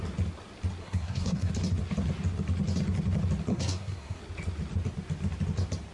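Fast typing on a computer keyboard: a dense, irregular run of key clicks with low thuds under them.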